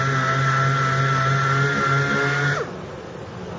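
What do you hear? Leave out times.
Random orbital sander running steadily with a high whine and a low hum as it sands body filler on a car fender.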